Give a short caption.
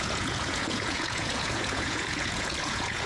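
Water trickling and splashing steadily in a fish-rearing tank as a dip net full of small sturgeon is worked at the surface.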